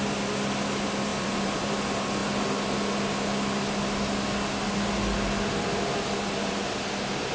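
Steady mechanical hum with an even hiss, from running machinery or ventilation, and a brief low thump about five seconds in.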